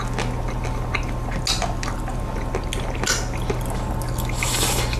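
Close-miked eating of ice cream with a metal spoon: two sharp clicks about a second and a half apart, a few soft ticks, then a short hissing slurp near the end as a big spoonful is taken into the mouth.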